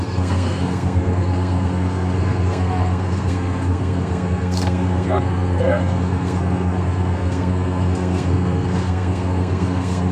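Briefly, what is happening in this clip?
Busy roadside ambience: a steady low hum with background voices and traffic noise.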